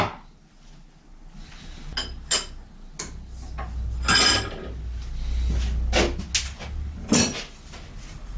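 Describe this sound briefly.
Metal hand tools and bike parts being handled on a workbench: a string of irregular clinks and clatters.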